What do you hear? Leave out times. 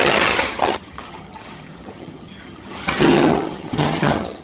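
Cardboard shipping boxes being dropped and set down on a rug over carpet.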